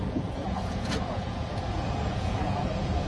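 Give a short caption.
Steady airliner cabin noise, an even rushing hum.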